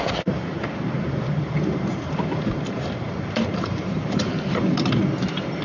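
Hands working at a car's throttle body and unplugging the throttle position sensor connector: a few faint clicks and knocks, the sharpest about three and a half seconds in.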